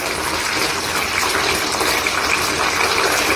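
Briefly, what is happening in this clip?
Chicken, broccoli and carrot stir-fry simmering in its sauce in a wok: a faint, steady hiss.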